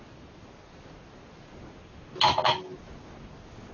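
Paintbrush tapping on a ceramic palette plate while picking up paint: two quick, sharp clicks about a third of a second apart, about halfway through an otherwise quiet stretch.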